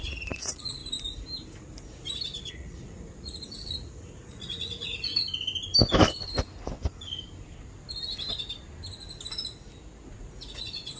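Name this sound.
babbler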